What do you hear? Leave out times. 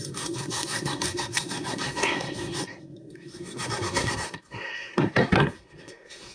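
Large kitchen knife sawing back and forth through a whole salted trout on a wooden cutting board, a rasping of the blade through skin and bone.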